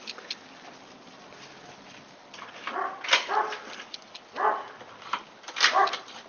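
A dog whining and whimpering in several short calls from about three seconds in, eager at the owner's arrival, mixed with a few light clicks near the end as a key goes into the front-door lock.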